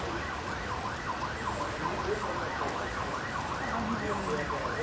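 A siren wailing in fast rising-and-falling sweeps, about three a second, over a steady hiss of heavy rain and running floodwater.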